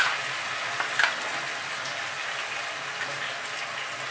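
Ridge gourd pieces sizzling as they fry in hot oil in a kadai, a steady hiss, with two short clicks about a second apart near the start.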